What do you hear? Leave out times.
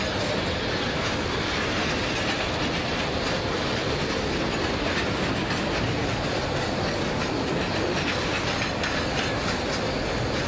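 Freight train of CXD coal wagons rolling slowly past at close range, the wheels clicking over the rail joints, with a few brief wheel squeals. Cicadas shrill steadily in the background.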